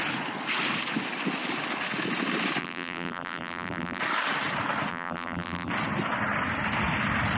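Steady rushing hiss of a firefighters' hose jet spraying water onto a burning tractor and baler, with a single sharp click about a second in.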